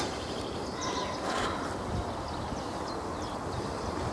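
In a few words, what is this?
bird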